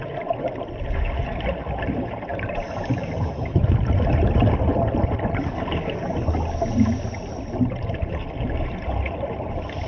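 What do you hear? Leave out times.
Underwater scuba breathing.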